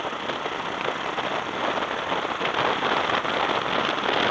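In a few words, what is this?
go-kart engine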